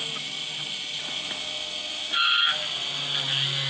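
Drilling machine running steadily with its bit cutting into a metal plate, a low motor hum under a high hiss. About two and a half seconds in comes a short, loud squeal.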